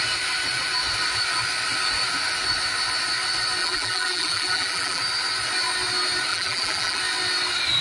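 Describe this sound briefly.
Small electric food processor's motor starting up and running steadily as it blends eggplant dip.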